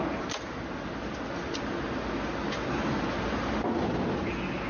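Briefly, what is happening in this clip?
Gunshots at an indoor shooting range.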